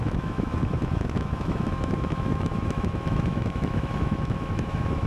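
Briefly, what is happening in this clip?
Bass boat running at speed across open water: dense engine and hull noise with heavy wind buffeting the microphone and a faint steady whine.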